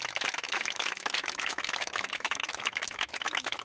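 A group of schoolchildren applauding, many hands clapping at once in a dense, irregular patter.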